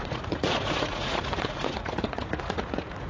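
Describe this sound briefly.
Rain falling on a tarp overhead.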